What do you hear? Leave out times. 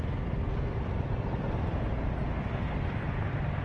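Highway traffic passing: the mixed engine and tyre noise of cars, motorcycles and trucks as a steady hum.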